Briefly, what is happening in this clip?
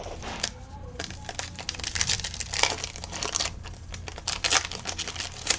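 Foil wrappers of Topps Stadium Club baseball card packs being torn open and crinkled one after another.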